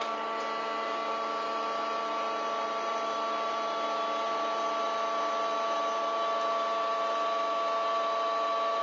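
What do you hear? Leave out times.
A machine running steadily: a constant hum with several held pitches over a noisy whir, with a few faint ticks.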